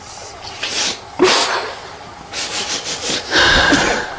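A man crying into a microphone: sharp sniffs and sobbing breaths, with a short voiced sob near the end.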